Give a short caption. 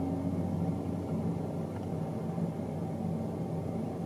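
Room tone with a steady low hum.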